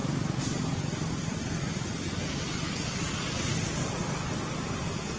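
Steady outdoor background noise: a low hum under an even hiss, with no distinct events. It cuts out abruptly near the end.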